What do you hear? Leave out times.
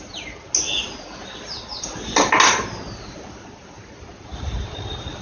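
Small metal clinks and clicks as a metal toe ring is worked onto and tightened around a man's toe.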